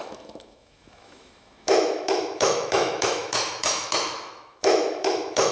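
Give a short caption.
Hammer striking a screwdriver used as a chisel, chipping plaster out around a plug-socket hole in a wall. A few scattered knocks and scrapes come first.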